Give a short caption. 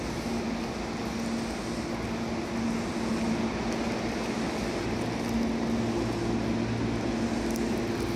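Tobu 10000 series electric train running, heard from inside the car: a steady rumble of wheels on rail with a low motor hum that swells and fades, and a few faint clicks.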